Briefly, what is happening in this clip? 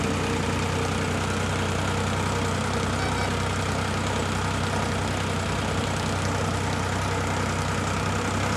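Farmtrac 60 tractor's three-cylinder diesel engine running at a steady speed while driving, heard from the driver's seat.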